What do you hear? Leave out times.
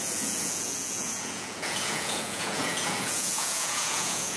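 Factory machinery running steadily.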